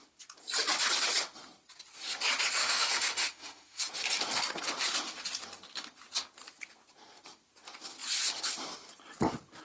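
Green painter's tape pulled off the roll in several short ripping pulls. A single sharp tap comes near the end.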